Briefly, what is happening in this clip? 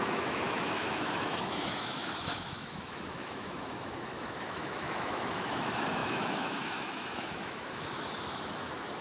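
Waves washing up on the shore.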